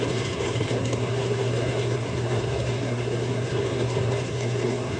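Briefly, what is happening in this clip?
Bandsaw running with a steady motor hum, its blade cutting through stacked wooden spoon blanks.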